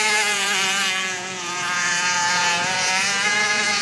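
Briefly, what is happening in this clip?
Radio-controlled speedboat running flat out across open water, its motor whine rising and falling in pitch as it throttles and turns.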